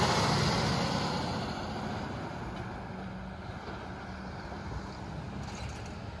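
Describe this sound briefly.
Diesel engine and tyres of a roll-off scrap-metal truck driving past.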